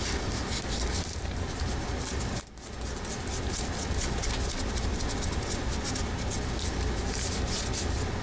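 Nevr-Dull cotton wadding polish rubbed between the fingers over a metal RF connector: a dense scratchy rustling full of small crackles, which drops off briefly about two and a half seconds in and then resumes.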